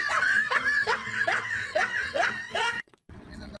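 A person laughing in a run of short repeated bursts, about two or three a second, stopping about three seconds in.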